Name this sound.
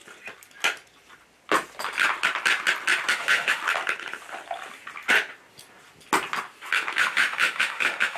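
rattle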